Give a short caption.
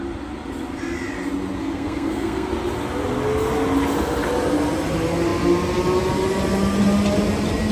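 British Rail Class 313 electric multiple unit accelerating out of the station, its traction motors whining and rising steadily in pitch.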